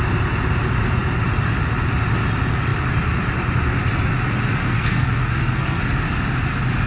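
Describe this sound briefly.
Pakistan Railways diesel-electric locomotive's engine running with a steady low hum as it pulls slowly away past the platform.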